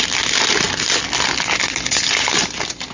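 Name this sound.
card pack wrapper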